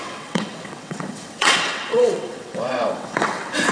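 Sharp knocks echoing in a large sports hall: a light one about half a second in, the loudest about one and a half seconds in, and another near the end, with a brief voice sound between them.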